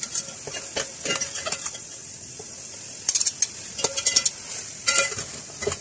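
Egg noodles and vegetables sizzling in a hot metal pot while being tossed with two metal spoons. A steady frying hiss runs under irregular scrapes and clinks of the spoons against the pot.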